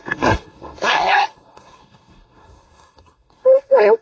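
A baby squealing and babbling close to the microphone in short bursts, each rising in pitch: a few in the first second and a half, then a pause, then two more near the end.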